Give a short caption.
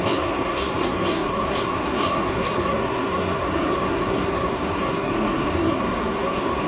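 Omelette frying in a pan over a charcoal fire: a steady low sizzle over a hum.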